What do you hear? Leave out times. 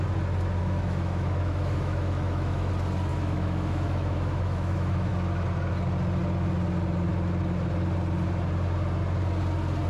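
Massey Ferguson 235 tractor engine running steadily under load while driving a PTO flail mower through grass.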